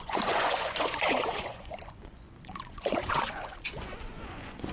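Water splashing and sloshing beside the boat as a hooked smallmouth bass is brought in, mixed with rustling as clothing rubs over the camera. A few sharp clicks come about three to four seconds in.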